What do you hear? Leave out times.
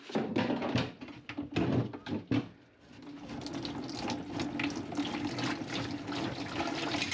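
Clanks and clicks as the kitchen sink drain fittings are handled.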